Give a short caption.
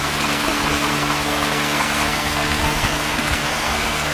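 A small rocky stream rushing and gurgling over stones, a steady wash of water, with a faint low hum underneath.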